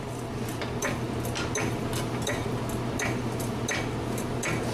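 Hydraulic low-profile floor jack being pumped up under the rear lower control arm: a sharp click with each stroke of the handle, about every 0.7 s, over a steady low hum.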